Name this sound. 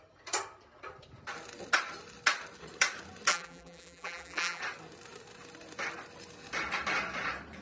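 arc welder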